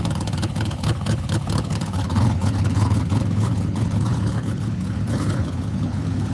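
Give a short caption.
Dirt modified race car's V8 engine running at idle close by, a loud, rapid pulsing beat.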